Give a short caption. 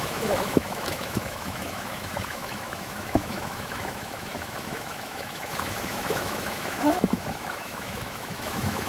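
Small waterfall splashing steadily into a shallow stream pool. A few sharp knocks and splashes come from a pierced plastic bottle and hose being handled in the water.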